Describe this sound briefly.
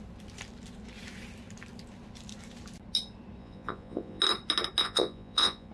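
Dispensers being unboxed by hand: light rustling and small knocks of handling.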